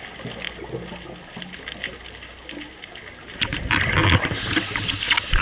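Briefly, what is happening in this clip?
Underwater ambience with a scuba diver's exhaled bubbles from the regulator: a low wash of water noise.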